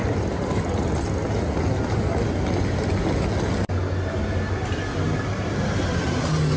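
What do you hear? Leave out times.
Street noise with a motor vehicle's engine running close by, a steady low hum.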